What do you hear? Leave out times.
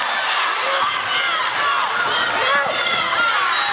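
A volleyball being hit and bouncing on a hardwood gym court.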